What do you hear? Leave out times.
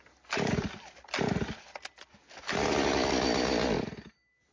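Stihl MS 201T top-handle two-stroke chainsaw being pull-started.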